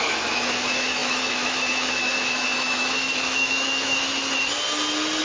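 Electric food chopper (Ravelle 2-in-1 chopper and blender) switching on and running steadily, its blades grinding red chillies and shallots into a paste. Its motor whine steps up a little in pitch about four and a half seconds in.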